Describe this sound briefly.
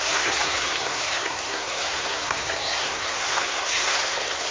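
Waterfront ambience: a steady wash of water and wind noise over a faint low hum.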